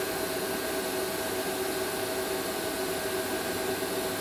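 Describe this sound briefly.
TIG welding arc on a motorcycle egg fuel tank, a steady buzzing hiss with a constant hum.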